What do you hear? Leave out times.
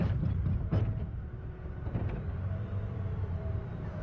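Rollback tow truck running with its winch paying out cable as the cable is dragged down the bed.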